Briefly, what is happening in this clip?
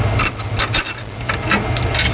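Small metal clicks and clinks of bolts, flat washers and nylon locking nuts being handled and fitted through an ignition coil's steel mounting bracket by hand, over a low steady hum.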